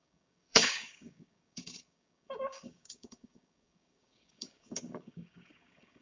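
BRK Ghost PCP air rifle firing one shot, a sharp report about half a second in, followed by several clicks and rattles as the side lever is cycled and the next pellet is loaded.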